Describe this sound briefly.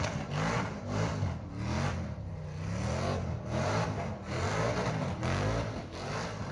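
LS1 V8 in a KE Corolla doing a burnout, rear tyres spinning.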